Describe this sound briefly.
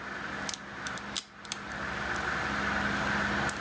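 Loud, steady fan noise with a low hum, which the uploader takes for the air conditioning, slowly getting louder. Over it come scattered sharp crinkles and ticks of plastic wrap being peeled off an AirPods Pro cardboard box.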